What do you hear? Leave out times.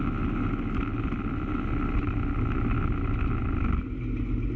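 Engine and road noise of a vehicle under way.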